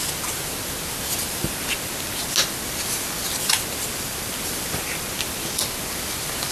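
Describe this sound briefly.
Small paper game cards flipped one at a time off a stack on a wooden table.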